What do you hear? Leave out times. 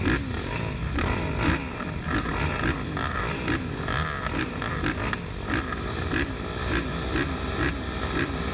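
Several racing ATV engines, among them a Yamaha YFZ450, revving at a start line.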